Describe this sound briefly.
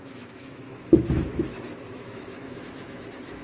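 Marker pen writing on a whiteboard, faint strokes of the tip across the board.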